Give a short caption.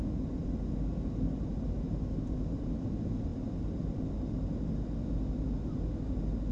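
Car driving.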